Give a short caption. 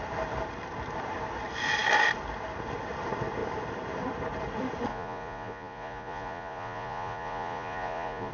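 Water rushing and spraying along the hull of a Volvo Ocean 65 racing yacht sailing fast through rough sea in strong wind, a steady noisy rush.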